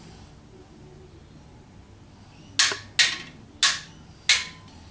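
Click-type torque wrench clicking off on the RB25DET's main bearing cap bolts, five sharp single clicks about half a second apart starting about three seconds in. This is a second pass over bolts already torqued to 48–52 N·m, so each bolt clicks at once.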